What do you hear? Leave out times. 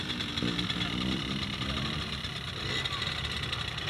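Small trials motorcycle engine running at low speed as it is ridden slowly over rough ground, its revs rising and falling.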